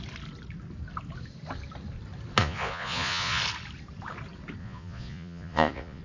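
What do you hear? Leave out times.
Water trickling and sloshing with many small scattered clicks and pops, over a steady low rumble.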